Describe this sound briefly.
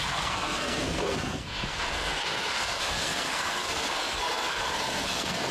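High-pressure washer jet spraying water onto farm machinery, a steady loud hiss.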